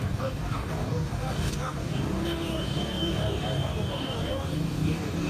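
Busy street-market din: a steady rumble of road traffic under the chatter of people around the stalls, with a thin steady high tone for about two seconds midway.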